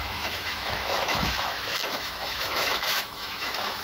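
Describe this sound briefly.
Black leather gloves being pulled on and pressed down over the fingers, leather rubbing and squeaking against leather in short irregular strokes.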